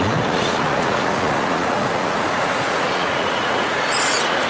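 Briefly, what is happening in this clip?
Steady outdoor noise of wind and road traffic.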